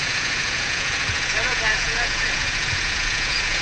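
Several rental go-kart engines idling steadily while the karts stand lined up.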